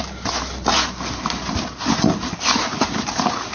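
Hand stirring and turning crumbly roach groundbait in a plastic bucket as it is first dampened with water: repeated gritty swishes of the mix against the bucket, two or three a second, with one louder knock a little past halfway.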